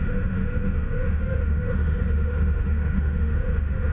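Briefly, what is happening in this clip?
Onboard sound of an Axial RC truck driving through snow: a steady motor and gear whine over heavy wind rumble on the microphone and snow spraying against the body.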